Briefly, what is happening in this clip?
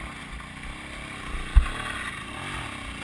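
Enduro dirt bike engines revving.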